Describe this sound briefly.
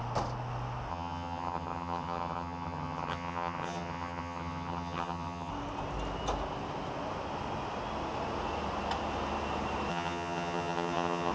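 Crane truck's engine running under load.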